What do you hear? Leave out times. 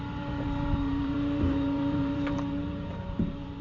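Flatbed tow truck running with a steady hum.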